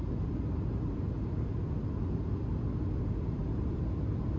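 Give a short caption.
Cabin noise of a Boeing 737-700 with its CFM56-7B engines running.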